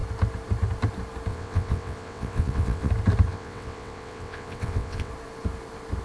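Typing on a computer keyboard, heard as irregular dull thuds with a few faint clicks, over a steady hum.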